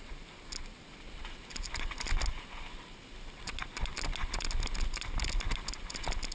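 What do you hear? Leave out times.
Hardtail mountain bike clattering down a rocky dirt trail: irregular sharp knocks and rattles as the bike jolts over rocks, over a steady low rumble.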